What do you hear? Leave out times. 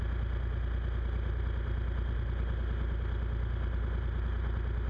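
A beam trawler's inboard engine runs steadily under way while the boat tows its trawl gear, heard from inside the wheelhouse as a loud, even low drone.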